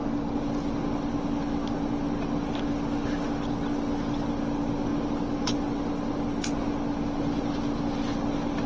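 Steady low hum and hiss of room noise, with faint mouth sounds of chewing and two sharp clicks about a second apart midway.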